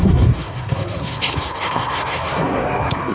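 A large knife scraping and slicing along a big rohu's scaly skin, cutting it away from the flesh on a wooden chopping block. A steady rasping runs through, with a few low knocks at the start and several sharp clicks later.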